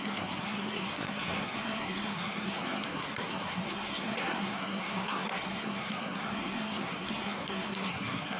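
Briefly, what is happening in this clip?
Batter-coated cauliflower florets deep-frying in hot oil: a steady sizzle with scattered sharp pops.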